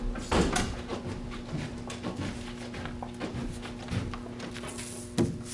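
Scattered knocks and clicks of objects being handled in a small room, with a sharp knock about half a second in and a loud one near the end, followed by a short rustle. A faint steady hum lies underneath.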